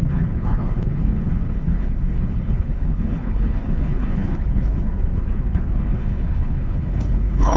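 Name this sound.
road traffic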